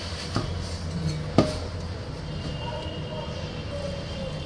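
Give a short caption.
Hands mixing pearl-millet flour and water into a crumbly dough in a stainless-steel bowl, with a few sharp clinks against the steel.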